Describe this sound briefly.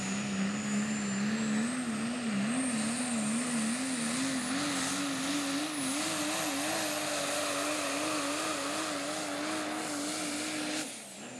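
Super stock diesel 4WD pulling truck under full load.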